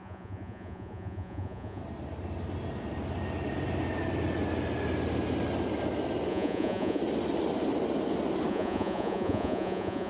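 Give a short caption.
VIA Rail passenger train going by.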